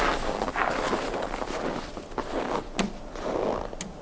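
Footsteps crunching on packed snow, with a single sharp click about three seconds in.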